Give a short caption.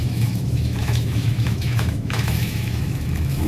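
Crinkling of a small plastic spice packet and light clicks as spices are tipped into a steel tumbler, over a steady low hum.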